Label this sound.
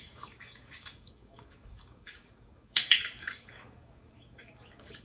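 clicker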